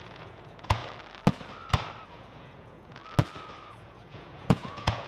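Aerial firework shells bursting in the sky: six sharp bangs, several coming in quick pairs or triples about half a second apart, each followed by a short rumbling tail.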